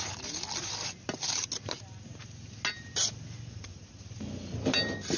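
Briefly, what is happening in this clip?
Metal hand trowel scraping wet concrete and clinking against a metal baluster mould, in a handful of short, sharp strokes, over a low steady hum.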